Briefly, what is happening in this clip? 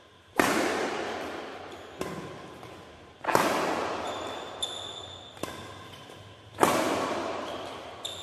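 Badminton racket striking shuttlecocks.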